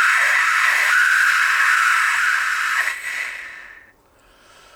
Soundscapes > Nature
Wind whistling. Simulated using an Acme Windmaster.